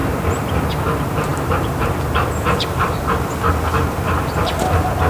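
Replica 1860s steam locomotive working toward the listener, its exhaust chuffing in a quick even beat of about four chuffs a second over a steady low rumble.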